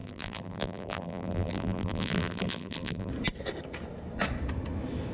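Irregular sharp metallic clicks and taps, some single and some in quick little clusters, from a ratchet wrench on a socket extension being worked to loosen a cylinder head bolt a few degrees at a time.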